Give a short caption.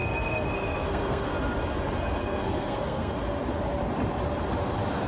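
Trams running past on street track: a steady rumble of wheels and motors.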